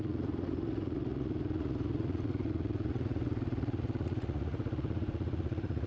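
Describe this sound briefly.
Yamaha quad's engine running steadily under way.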